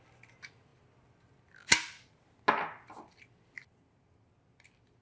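Sharp clicks of a Peak Design Travel Tripod's push-button ultralight foot being released and pulled out of a carbon fiber leg: a loud snap about two seconds in, a second one under a second later, then a few light ticks.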